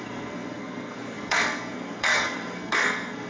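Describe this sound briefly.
Peacock mantis shrimp hammering a clam with its club-like appendages: sharp cracks of club on shell.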